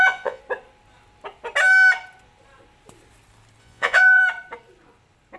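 A chicken cackling: a few short clucks, then a loud, drawn-out squawk, repeated three times about two seconds apart.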